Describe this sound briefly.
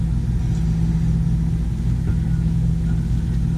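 Steady low mechanical hum with a droning tone, unchanging throughout, inside an enclosed Ferris wheel gondola.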